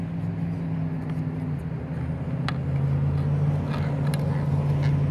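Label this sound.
vehicle engine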